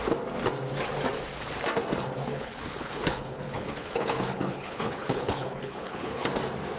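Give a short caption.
Big stones being dumped and shifted by heavy diesel machinery.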